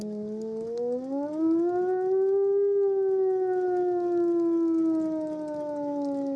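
Hand-cranked siren wailing with several overtones. Its pitch climbs over the first two seconds as the crank is turned faster, then slowly sinks.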